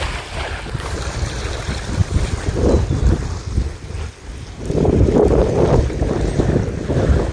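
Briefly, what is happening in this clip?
Small waves washing onto a shingle beach.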